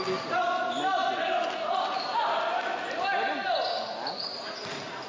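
Basketball bouncing on a hardwood-style gym court during a game, under players' and onlookers' shouting voices, echoing in a large indoor hall.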